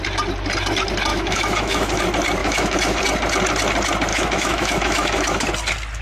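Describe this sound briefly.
Water poured into the priming inlet of an old Kirloskar diesel water pump, splashing and gurgling as the pump is primed before starting.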